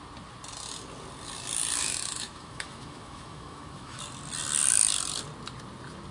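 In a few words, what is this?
tape runner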